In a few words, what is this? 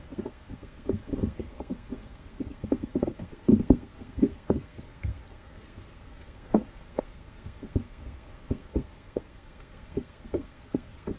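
fish trap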